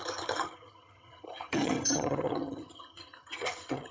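A sip from a cup, then a sudden loud clink about one and a half seconds in as the cup is set down on a glass-topped table, followed by a few softer noises of food being handled on a plastic plate.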